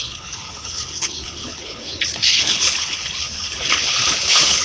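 Footsteps and rustling through dry leaf litter and undergrowth, with irregular crackles and snaps, louder in patches around the middle and near the end.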